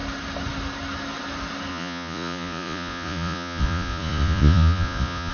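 Outdoor background noise: a steady low hum under an even hiss, with irregular bursts of low rumble near the start and again about three and a half to five and a half seconds in.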